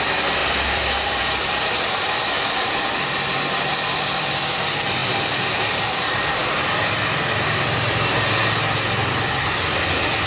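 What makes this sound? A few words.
hair dryer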